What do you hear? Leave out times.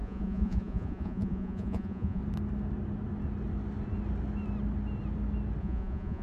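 Steady engine drone over a low rumble.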